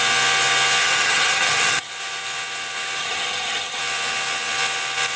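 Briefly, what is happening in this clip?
Air spray gun hissing as it lays a wet coat of clear coat on a car wheel, pass after pass.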